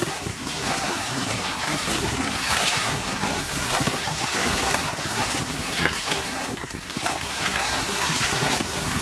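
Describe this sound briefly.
Wind buffeting the microphone, with small waves washing in shallow water.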